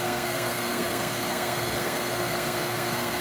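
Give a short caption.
CNC router spindle driving a large carbide-insert surfacing bit as it mills across an aluminum cylinder head, with the dust collection running. It is a steady rush with a constant low hum and higher whining tones that come and go.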